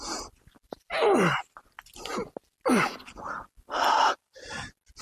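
A man grunting and exhaling hard as he strains through pull-up reps, a grunt or forceful breath about every second. The strongest are falling-pitch grunts about a second in and again about three seconds in.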